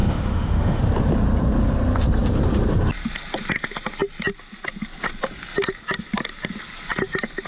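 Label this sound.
wind noise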